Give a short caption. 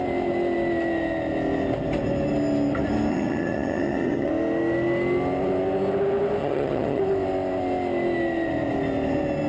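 A racing stock car's V8 engine, heard loud from inside the cockpit.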